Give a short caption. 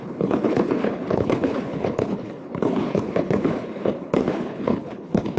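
Klasek C493E Legionář fireworks cake firing.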